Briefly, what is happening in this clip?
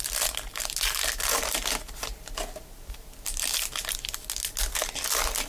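Foil trading-card pack torn open and its wrapper crinkled by hand, in irregular rustles and crackles.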